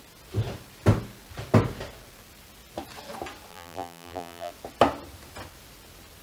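Handling knocks and clicks as the Samsung Galaxy S10's metal frame is laid down on a silicone repair mat: three heavier thumps about half a second in, then a run of lighter taps and clicks.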